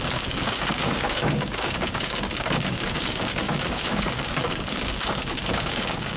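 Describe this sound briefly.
Hail and rain pelting a vehicle, a dense steady patter of hard ticks with a few heavier knocks.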